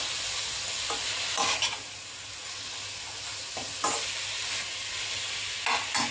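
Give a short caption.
Steel spoon stirring boiled radish and radish greens in a kadhai over a steady frying sizzle, with about ten sharp clacks of the spoon against the pan.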